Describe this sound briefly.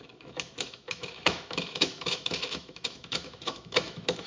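Plastic backing nut of a USB charging port being threaded on by hand behind a boat console panel.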